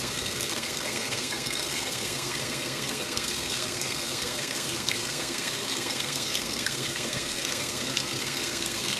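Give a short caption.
Old Magic Chef top-load washer agitating a load in water: steady churning and splashing, with a faint steady hum beneath.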